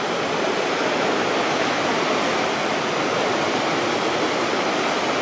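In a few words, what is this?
waterfall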